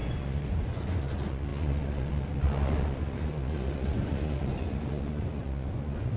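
Freight train's autorack cars rolling past at low speed: a steady low rumble of steel wheels on rail, with one brief louder clank about two and a half seconds in.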